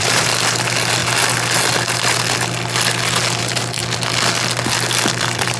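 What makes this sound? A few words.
plastic wrapper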